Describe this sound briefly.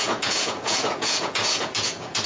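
Ratchet socket wrench clicking rapidly as it undoes the bolts around the rim of a washing machine's plastic outer tub.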